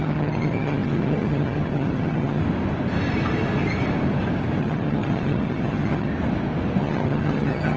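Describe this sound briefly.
Freight cars of a passing train rolling by: a steady rumble of steel wheels on rail with some clickety-clack.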